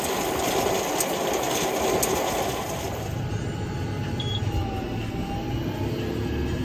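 Orenge compost spreader running, its vertical rear beaters spinning and flinging compost with a dense mechanical noise. About three seconds in this gives way to the steady low hum of a tractor engine heard from inside the cab.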